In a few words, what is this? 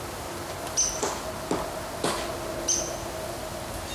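hand winch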